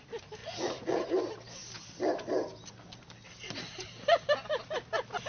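Dog whining and yipping in short, high cries that rise and fall, coming thick and fast in the second half.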